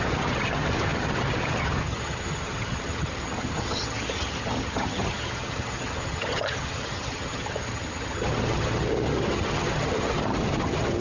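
Canoe paddles dipping and pulling through calm creek water, with light splashes, drips and a few short clicks.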